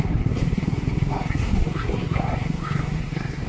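A small engine running steadily with a rapid low throb, and a single sharp knock about one and a half seconds in.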